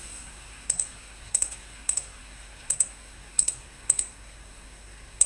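Computer mouse button clicked about seven times at uneven intervals, each click a quick double tick of press and release, over a faint steady hiss.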